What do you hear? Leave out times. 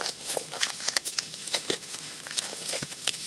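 Paper packaging crinkling, rustling and tearing by hand in irregular crackling bursts as a gift package is unwrapped.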